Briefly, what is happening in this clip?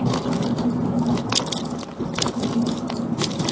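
Inside the cabin of a Vauxhall Astra VXR, its 2.0-litre turbocharged four-cylinder pulling through a Cobra 2.5-inch de-cat front pipe and non-resonated cat-back exhaust, the engine note swelling and easing with the throttle over road noise. A few short hissing bursts come and go.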